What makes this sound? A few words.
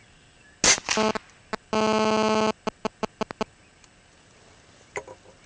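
air rifle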